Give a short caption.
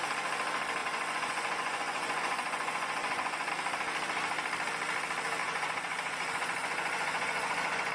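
Small single-cylinder diesel engine running steadily with a knocking beat, driving a mini round baler and its bale wrapper, whose machinery runs along with it.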